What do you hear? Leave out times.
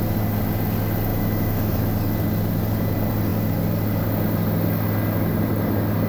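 Helicopter engine and main rotor heard from inside the cabin.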